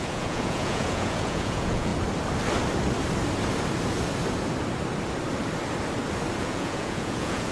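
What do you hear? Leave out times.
Ocean surf: waves breaking and washing in as a continuous rushing wash that swells and ebbs.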